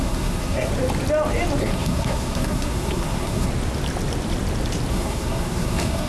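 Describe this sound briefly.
Stone-ball garden fountain running: a faint, steady trickle of water.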